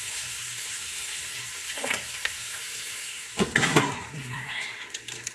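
Soaked rice sizzling in melted butter in a stainless steel pot, stirred with a wooden spatula that scrapes and knocks against the pot a few times. The loudest knocks come about three and a half seconds in.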